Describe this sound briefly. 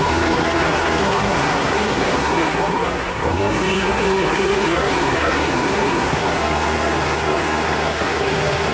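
Kubota tractor's diesel engine running hard while the loader-mounted snow plow pushes wet, heavy snow.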